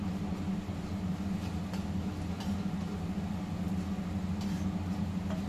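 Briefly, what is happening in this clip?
Steady low motor hum.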